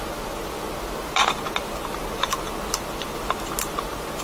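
A few faint, sharp clicks and taps from aluminium square tubing and its small fitted parts being handled and pressed together. The loudest click comes about one and a half seconds in, followed by several lighter ones.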